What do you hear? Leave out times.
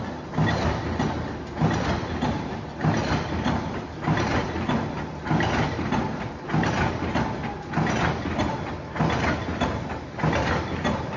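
Flywheel-driven bolt-forming machines making 16 mm bolts.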